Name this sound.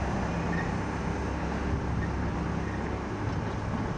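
skid steer engine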